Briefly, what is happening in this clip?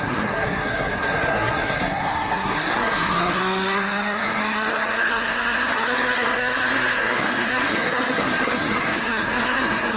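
Electric motor and pusher propeller of a Bixler RC foam plane, heard from on board.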